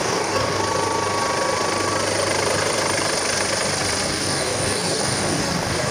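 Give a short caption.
Helicopter descending to land and hovering low over the helipad: loud, steady rotor and engine noise with a thin high whine above it.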